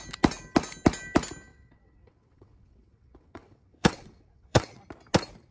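Pistol shots at an outdoor range: six fast shots about three a second, then after a pause of about two and a half seconds four more at a slightly slower pace.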